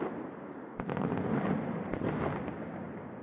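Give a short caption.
Aerial firework shells bursting one after another in a professional display.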